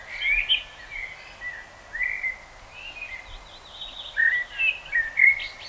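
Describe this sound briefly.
Songbirds singing.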